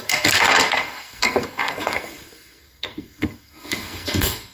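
Spiral retaining ring being pried and worked out of its groove in a metal bore: an irregular run of metallic scrapes and clicks, with a sharp click near the end.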